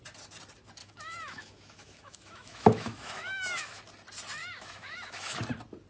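A kitten mewing: about six short, high mews that rise and fall in pitch, coming in pairs. A sharp knock about three seconds in is the loudest sound, and a softer thump comes near the end.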